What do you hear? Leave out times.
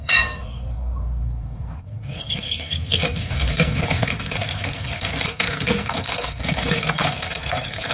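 Wire whisk beating eggs and sugar in a glass bowl.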